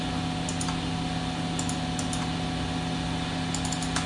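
Scattered faint clicks from operating a computer mouse and keyboard, over a steady low electrical hum.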